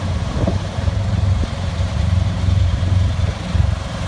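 Low, uneven rumble of a diesel semi-truck engine idling.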